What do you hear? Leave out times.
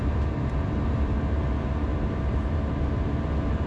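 Steady cabin noise inside an Airbus A319 airliner in flight: a constant deep rumble of jet engines and airflow, with several steady hums held throughout.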